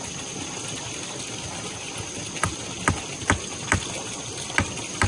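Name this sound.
tool strikes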